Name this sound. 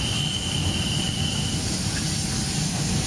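steam train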